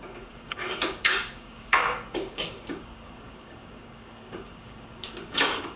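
Handling clicks and knocks of a telescope star diagonal being pushed into the back of the focuser and secured: a run of sharp knocks between about a half and two and a half seconds in, and two more near the end, the last one loud.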